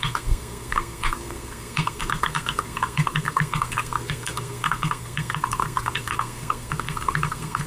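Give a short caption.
Continuous typing on a Redragon K589 low-profile mechanical keyboard with linear Outemu Red switches, tape-modded and fitted with low-profile PBT doubleshot keycaps: rapid key strokes in quick runs with short pauses between them.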